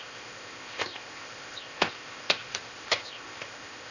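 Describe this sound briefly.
Chopping with a blade, probably into bamboo.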